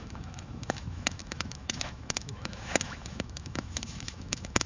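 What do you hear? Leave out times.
Wood campfire in a steel fire ring crackling.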